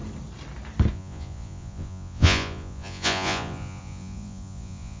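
Sheet-metal compressor access panel of a Carrier rooftop unit being taken off, with a series of metal clanks and rattles. The sharpest knocks come right at the start and about two and a half seconds in, and a shorter rattle follows about a second later.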